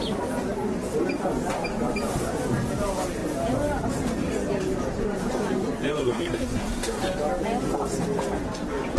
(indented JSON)
{
  "title": "bratislava, market at zilinska street - market atmosphere V",
  "date": "2010-09-18 10:45:00",
  "latitude": "48.16",
  "longitude": "17.11",
  "altitude": "155",
  "timezone": "Europe/Bratislava"
}